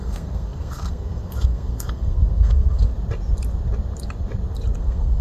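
A person chewing a raw stem of a wild thorny plant called yağlı diken: faint, crisp, irregular crunches.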